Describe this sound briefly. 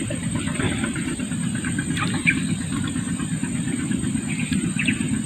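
Outdoor marsh ambience: a steady low rumble, like wind on the microphone, under a constant high-pitched drone, with a few faint short chirps.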